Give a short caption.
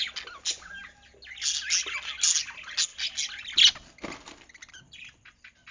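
A flock of budgerigars chattering, chirping and squawking in overlapping bouts.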